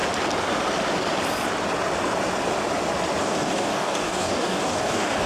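Steady, even rushing noise like wind or moving water, with a few faint ticks and no distinct event standing out.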